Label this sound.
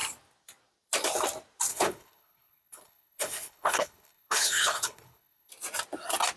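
handling noise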